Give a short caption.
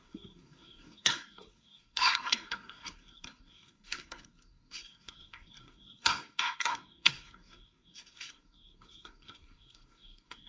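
Screwdriver clicking and scraping against the valve spring and retainer inside the valve chamber of a Snowbird snowblower engine as the spring is levered into place.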